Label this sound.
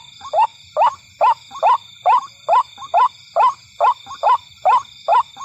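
waterhen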